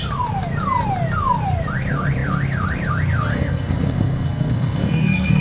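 A car alarm sounding through its cycle of tones: first a run of falling whistles about twice a second, then a fast rising-and-falling warble, then a steady high tone near the end, over low street rumble.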